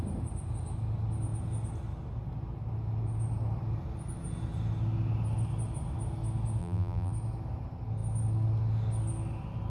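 Outdoor background: a steady low hum that swells and fades, with short high chirps repeating in quick little groups throughout.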